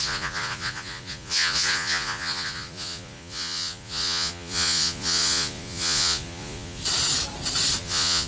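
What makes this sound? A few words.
spray can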